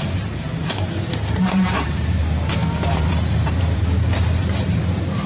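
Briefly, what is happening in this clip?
A kitchen knife slicing a red bell pepper into strips on a plastic cutting board, its blade tapping the board in short, irregular clicks.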